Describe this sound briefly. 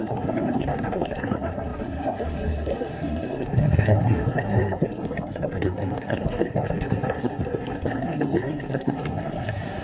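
Underwater rushing and gurgling of water heard through a submerged camera.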